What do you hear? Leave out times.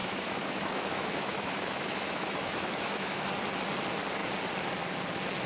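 Drone motors and propellers running steadily in flight, heard through the microphone of the camera it carries: a dense, even rush with a constant high-pitched whine.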